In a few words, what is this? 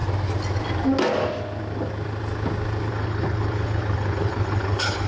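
truck engine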